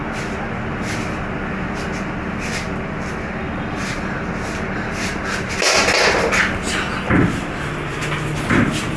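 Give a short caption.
Knocks and bumps against a wooden storage cabinet.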